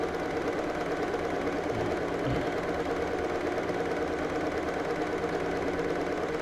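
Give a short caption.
Usha Janome Stitch Magic electric sewing machine running steadily under foot control, stitching a pico (rolled) hem along the fabric edge with the pico foot.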